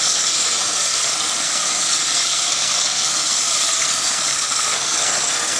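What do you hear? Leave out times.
Engine-driven homemade circular sawmill ripping a mahogany log lengthwise, the blade cutting with a loud, steady noise over the engine's running.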